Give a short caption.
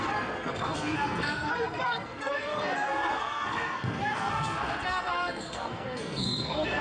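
Gymnasium basketball game sound: many indistinct voices of players and spectators calling and shouting in a large, echoing hall, with a basketball bouncing on the hardwood court.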